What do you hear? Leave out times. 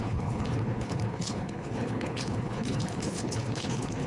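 Cadbury Perk's plastic chocolate-bar wrapper being handled and torn open by hand: scattered crinkles and crackles.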